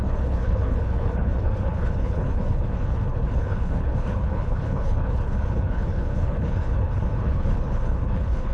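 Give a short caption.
Volvo VNL 760 semi truck driving at a steady speed: a constant low rumble of engine and road noise, with a few faint steady tones held above it.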